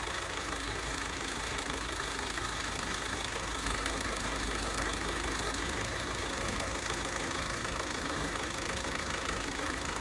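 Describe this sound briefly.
VW TDI diesel engine with DSG gearbox running, with a strong metallic noise from the engine and gearbox: the sign of a failed dual-mass flywheel.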